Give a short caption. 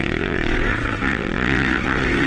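Yamaha YZ250F four-stroke single-cylinder motocross bike being ridden hard, its engine revving up and dropping back again and again as the rider accelerates and shifts.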